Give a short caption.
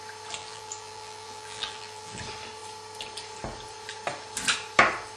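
A wooden spoon stirring a wet, chunky mixture in a metal pot, with irregular knocks and scrapes against the pot, over a steady electrical hum.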